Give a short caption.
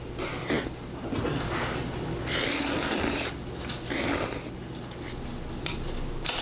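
Dishes and cutlery clinking and knocking in short, irregular clicks.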